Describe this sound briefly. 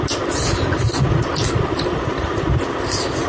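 Close-miked eating sounds: a person chewing chicken curry and rice, with many irregular sharp wet mouth clicks.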